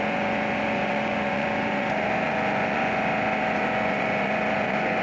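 Steady drone of running machinery: a low hum with a higher steady tone that steps up slightly about two seconds in.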